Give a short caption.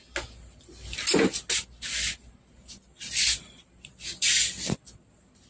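Handling noise from a curved LED TV panel and its frame edge being worked by hand.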